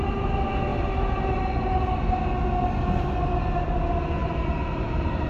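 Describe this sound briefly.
Dubai Metro train running, heard from inside the carriage: a steady low rumble with a faint motor whine that slowly falls in pitch.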